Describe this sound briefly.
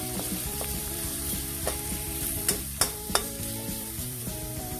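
Sliced onion rings sizzling in hot oil in an aluminium frying pan, in the fat left from frying pork.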